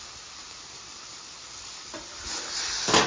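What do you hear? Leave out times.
Chicken breasts sizzling steadily on a hot flat-top griddle.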